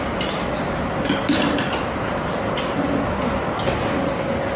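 Metal forks and spoons clinking and scraping against ceramic bowls of noodles while eating, in scattered short clicks, the sharpest about a second in.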